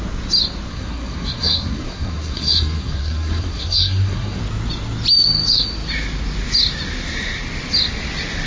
Una grabación tomada con mi dr-05x en un parque pequeño de san luis potosí